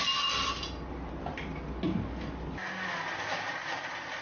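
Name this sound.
blender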